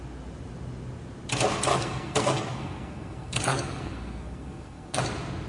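Five sharp knocks, irregularly spaced, the first three close together, each with a short ringing tail.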